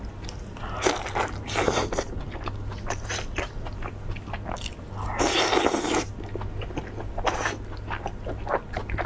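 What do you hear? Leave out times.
Close-miked eating: bites and chewing of sauce-glazed rolled meat.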